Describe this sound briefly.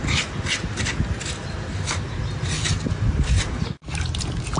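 Food-preparation sounds in several short takes, cut off abruptly at each edit: scattered light knocks and clatter of handling.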